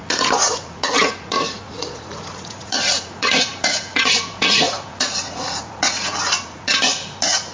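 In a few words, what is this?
wok ladle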